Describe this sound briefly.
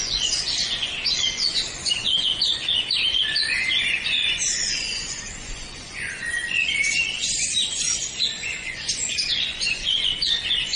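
A chorus of small birds chirping, many short high calls overlapping almost without pause.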